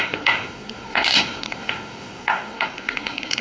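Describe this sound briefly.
Irregular sharp plastic clicks and taps, about a dozen.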